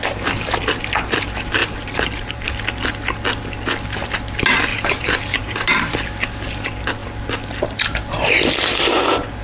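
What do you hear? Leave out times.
Close-miked eating of instant ramyeon.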